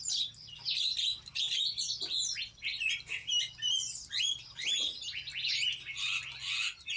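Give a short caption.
A mixed flock of small aviary birds chirping and calling over one another without a break: a busy chorus of high, short notes and quick trills.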